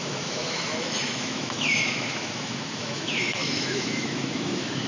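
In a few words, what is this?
animal call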